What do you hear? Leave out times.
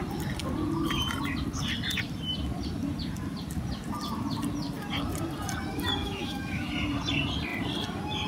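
A cat chewing and crunching on a chicken bone, with irregular crisp clicks, while birds chirp steadily in the background.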